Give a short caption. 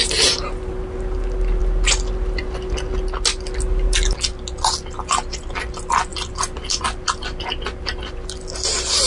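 Close-miked chewing and biting of roasted bone-in chicken.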